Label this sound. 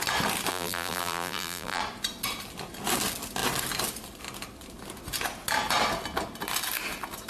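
frying food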